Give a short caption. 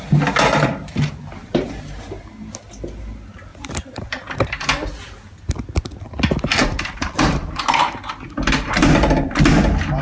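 A key being worked in a flat's door lock from the other side, with repeated clicks, rattles and knocks of the lock and door in several bursts. The lock is not opening.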